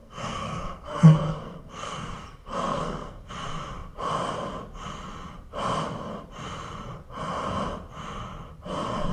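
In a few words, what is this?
breathing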